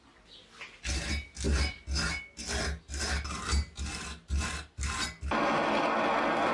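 Hand wire brush scrubbing rust off a blowtorch's steel burner and valve, about ten rasping strokes at roughly two a second. Near the end the strokes stop and a cartridge gas torch's flame starts a steady hiss as it heats the burner.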